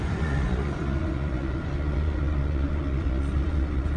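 Canal tour boat's engine running with a steady low drone.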